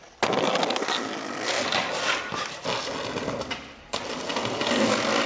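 Skateboard wheels rolling over stone paving with a steady hiss. About four seconds in, the board comes down on a concrete ledge with a sharp knock, and the trucks grind along it until near the end.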